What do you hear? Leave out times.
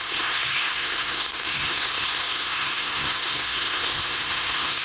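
Chopped tomatoes and ginger paste sizzling steadily in hot oil in a nonstick pan while being stirred with a silicone spatula.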